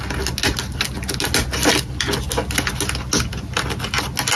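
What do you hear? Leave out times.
Clear plastic budget envelopes being handled and fitted onto the metal rings of a ring binder: scattered small clicks and plastic rustles.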